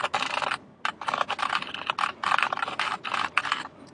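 Fast typing on a computer keyboard: a dense run of key clicks with a short pause about a second in.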